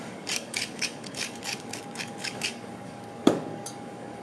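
Wooden pepper mill grinding in a quick run of about ten gritty strokes, followed about a second later by one sharp knock.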